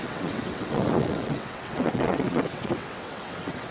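Wind buffeting the camera microphone outdoors, a rough rushing noise that swells and eases.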